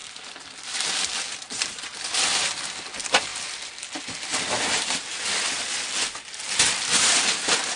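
Plastic packaging bag crinkling and rustling in waves as it is worked off a printer by hand, with a single sharp knock about three seconds in.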